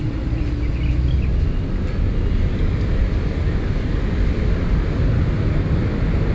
Chiang Kai-Shek Memorial Hall Station - Road corner
Road corner, Traffic Sound, Birds
Sony PCM D50+ Soundman OKM II
27 April, ~14:00